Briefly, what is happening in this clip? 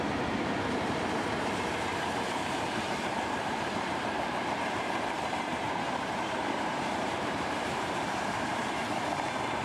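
Freight train of hopper wagons rolling past at close range: steady wheel-on-rail noise with a clickety-clack over the rail joints and a thin squeal from the wheels.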